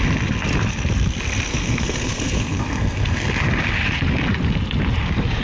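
A mountain bike being ridden along a rough forest singletrack: a steady rumble of tyres on dirt and stones with wind buffeting the action camera's microphone, and scattered clicks and knocks from the bike rattling over bumps.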